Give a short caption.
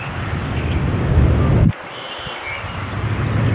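Insects droning steadily at a high pitch.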